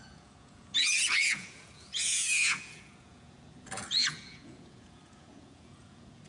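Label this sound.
crow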